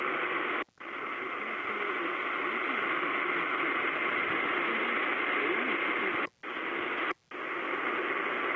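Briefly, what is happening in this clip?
AM radio reception full of hiss and static, with faint speech from weak stations buried in it. The hiss is cut by five brief silent gaps as the receiver is stepped from one frequency to the next.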